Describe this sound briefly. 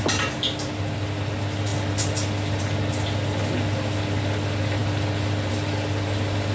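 Stir-fry sizzling in the pan over a steady low hum.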